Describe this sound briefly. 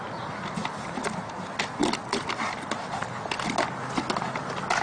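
Plastic patio chair knocking and clattering as a brown bear handles it: scattered sharp knocks at irregular intervals.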